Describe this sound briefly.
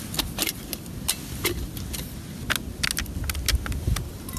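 Light metallic clinks and clicks as a plastic bottle with a screw-on water filter is handled and water is poured through it into a stainless steel cup.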